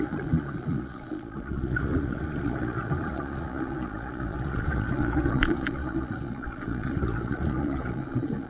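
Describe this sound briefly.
Scuba divers breathing through their regulators underwater.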